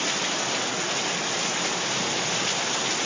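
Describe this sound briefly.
Heavy rain coming straight down in a steady downpour, an even hiss that holds level throughout.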